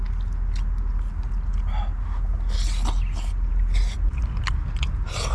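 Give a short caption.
A man slurping and chewing noodles in short bursts, with chopsticks clicking against a metal plate, over a steady low rumble.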